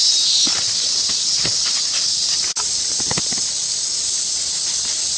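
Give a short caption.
A steady high-pitched hiss that shifts abruptly in tone several times, with scattered light knocks and taps through it.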